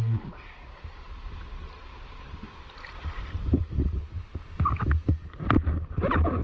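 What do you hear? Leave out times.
Steady rush of stream water in a rocky canyon, with wind noise buffeting the microphone.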